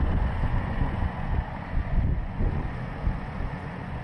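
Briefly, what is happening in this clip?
A 3.6-litre Pentastar V6 engine idling with the hood open, run after a thermostat replacement to circulate and check the coolant.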